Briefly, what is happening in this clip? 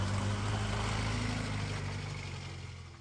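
Renault 4CV's small rear-mounted four-cylinder engine running as the car pulls away and drives slowly, its pitch rising and falling several times with the throttle.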